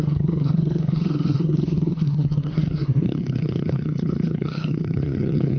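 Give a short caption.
Honda Grom's 125 cc single-cylinder four-stroke engine running steadily under throttle on a dirt trail, its note shifting a couple of times with the throttle.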